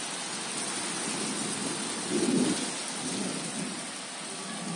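Heavy rain pouring down, a steady hiss of rain falling on the pool water and patio. About halfway through, a brief louder low rumble swells up over it.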